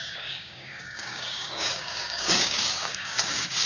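Taped cardboard box being cut open with a blade. From about a second in there is a run of short rasping, scraping strokes as the blade saws through the packing tape and cardboard.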